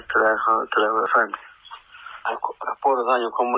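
Speech: a person talking in quick phrases, with a thin, narrow sound as over a phone line or radio.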